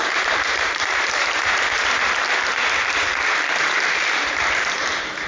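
Audience applauding, steady for several seconds and dying away near the end.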